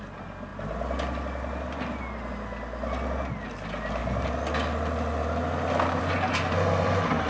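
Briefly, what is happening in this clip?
Diesel engine of a wheel-mounted log loader running and working, its low note shifting in steps as it moves, with scattered knocks and a couple of short squeals from the machine.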